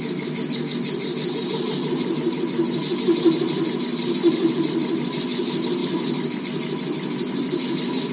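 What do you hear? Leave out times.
Milling machine running with a steady high whine as its cutter machines an aluminium engine block, the whine sinking slightly in pitch over time.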